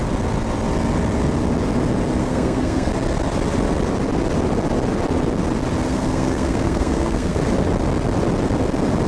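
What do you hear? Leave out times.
Motorcycle engine running while riding.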